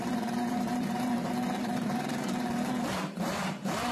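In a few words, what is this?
model engine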